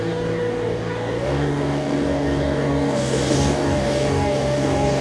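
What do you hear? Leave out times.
Diesel engine of a Toro Greensmaster 3250-D ride-on triplex reel mower running at a steady working speed as it drives across the lawn.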